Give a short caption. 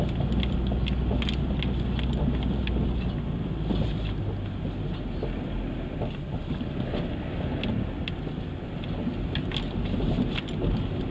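Off-road 4x4's engine running under load on a dry dirt forest trail, heard from inside the cab, with tyres crunching over gravel and frequent small clicks and knocks from stones and rattling bodywork.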